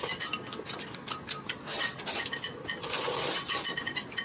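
Spoon and chopsticks clicking against a glass soup bowl and a plate as people eat, many small light clicks, with a brief slurp of noodles about three seconds in.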